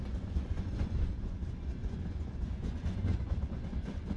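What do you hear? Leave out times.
Freight train of open gondola wagons rolling past at speed: a steady rumble of wheels on the rails with clickety-clack over the rail joints, swelling and easing as the wagons go by.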